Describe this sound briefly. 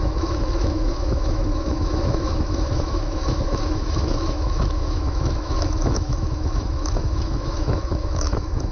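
Steady, loud rumble of wind and road noise picked up by a bicycle-mounted action camera on a moving road bike, with a few steady humming tones underneath.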